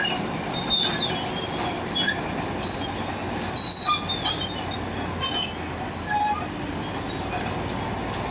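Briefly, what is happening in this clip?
BEML D155A crawler dozer on the move, its Cummins KT1150 six-cylinder diesel running under the high, scattered squealing and knocking of the steel tracks.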